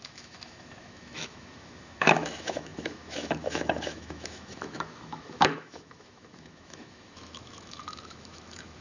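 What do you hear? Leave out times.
Cafflano Kompresso portable espresso maker being handled and brewed.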